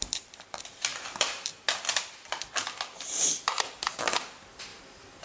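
Plastic Rummikub tiles clicking and clacking as they are set down and slid together on a tabletop, a string of irregular sharp clicks.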